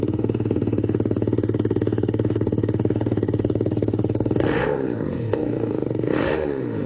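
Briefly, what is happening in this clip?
BMW G310R's single-cylinder engine idling steadily through an SC Project replica slip-on exhaust with bend pipe.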